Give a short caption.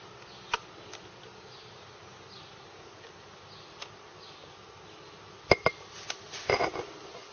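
Death's-head hawkmoth moving inside a glass jar, its wings and legs tapping and fluttering against the glass in scattered sharp clicks.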